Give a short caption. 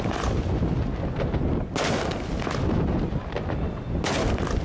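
Fireworks cake (a 42-shot 'Rock' cake) firing aerial shells that burst overhead.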